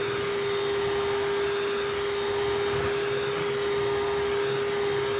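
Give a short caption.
Electric hand mixer running steadily at one speed, its beaters whipping eggs and sugar in a glass bowl until foamy.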